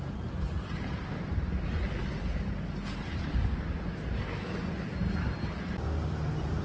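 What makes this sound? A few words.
rumble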